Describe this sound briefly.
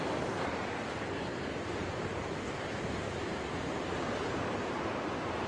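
Ocean surf washing up onto a sandy beach.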